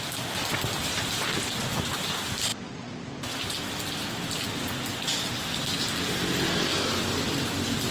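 Steady rain falling on wet pavement and standing water, with scattered drips. The hiss briefly drops out for about half a second around two and a half seconds in.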